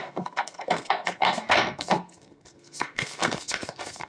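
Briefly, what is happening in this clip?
Tarot deck being shuffled by hand: a quick run of card flicks and slaps.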